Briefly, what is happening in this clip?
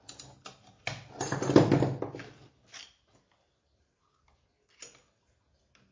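Wrenches clinking and knocking on a chainsaw's flywheel nut as it is held with one spanner and tightened with the other: scattered metallic clicks.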